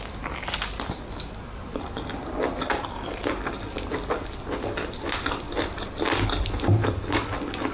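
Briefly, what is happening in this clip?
A person biting and chewing a stewed chicken drumstick coated in rice, with many sharp, irregular wet mouth clicks and snaps.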